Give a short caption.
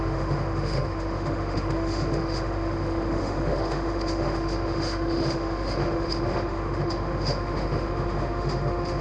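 Belarus MTZ-80 tractor's diesel engine running steadily under load while pulling a disc harrow, with knocks and rattles from the implement working the soil.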